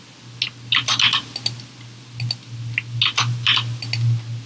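Computer keyboard keystrokes: scattered clicks in small irregular bursts as shortcut keys are pressed, over a faint steady low hum.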